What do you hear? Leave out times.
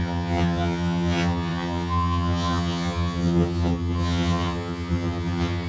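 Compact track loader's diesel engine running under load as it shoves a heavy waterlogged wooden dock section across pavement.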